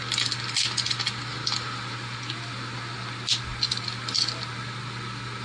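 Mostly near silence with a few faint metallic clicks from a thin tensioner raking in the small TSA keyway of an Antler 3-digit combination luggage padlock, working its master-key mechanism back to the locked position. One sharper click comes nearly three and a half seconds in.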